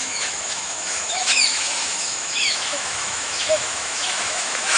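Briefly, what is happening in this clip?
Steady, high-pitched chorus of insects outdoors, with a few short clicks and chirps scattered through it.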